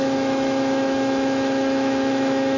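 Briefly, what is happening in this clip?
Forklift battery-changing machine running, a loud steady electric drone with a strong even pitch.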